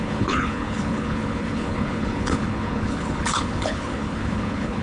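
A few sharp knocks inside a small room over a steady low hum: one faint knock early, a louder single knock about two seconds in, and a quick double clack about a second later.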